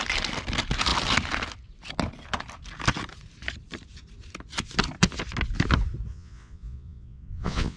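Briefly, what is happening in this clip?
Plastic packaging and a paper instruction sheet crinkling and rustling as drip-irrigation kit parts are handled.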